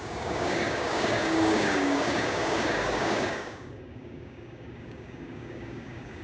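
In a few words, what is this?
train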